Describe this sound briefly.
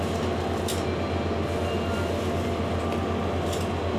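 A steady low hum, with a few faint clicks and taps over it.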